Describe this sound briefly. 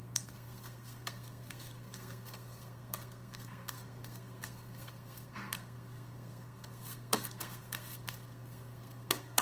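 Hands kneading and squishing purple fluffy slime made of glue, shaving cream and contact solution, with faint sticky clicks and crackles over a steady low hum.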